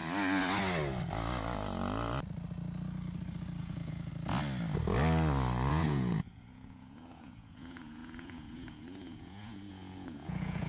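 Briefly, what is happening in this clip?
Small dirt bike's engine revving up and down as it is ridden, its pitch rising and falling again and again.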